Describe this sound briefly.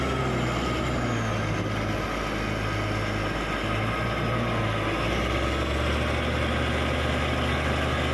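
Caterpillar D6G crawler bulldozer's diesel engine running loud and steady as the machine pushes wet soil.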